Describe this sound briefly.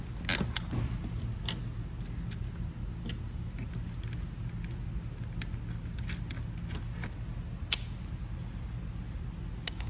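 Scattered light clicks and ticks of wires and metal crimp terminals being handled and fitted onto gauge posts.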